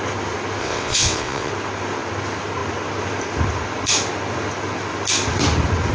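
Florist's scissors snipping fern stems: four short, sharp snips, two of them close together near the end, over a steady low hum. A low rumble builds near the end.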